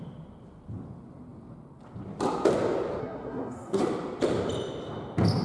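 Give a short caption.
Squash rally.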